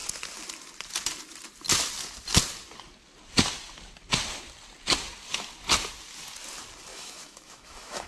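Dry twigs and branches cracking and rustling in brush: about seven sharp cracks in quick succession starting about two seconds in, with softer rustling before and after.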